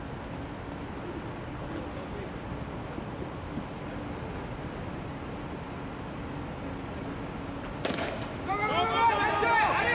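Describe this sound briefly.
Open-air ballfield background with faint distant voices.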